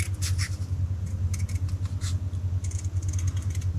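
Scissors cutting a sticker sheet: a run of short, crisp snips at an uneven pace, over a steady low hum.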